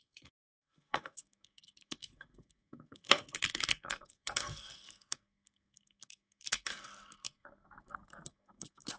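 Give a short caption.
A GFCI outlet being taken apart with a small screwdriver.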